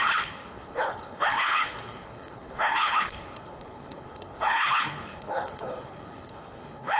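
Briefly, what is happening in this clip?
Coyote barking over and over.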